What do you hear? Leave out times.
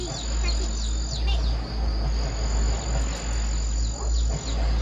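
Insects calling.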